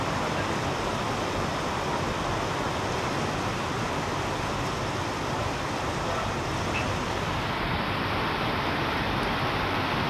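Heavy rain pouring down, a steady hiss with no let-up.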